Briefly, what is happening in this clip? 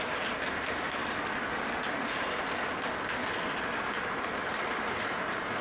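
Model train rolling past on its track, pulling intermodal cars: a steady rumble of wheels with many irregular clicks over the rail joints.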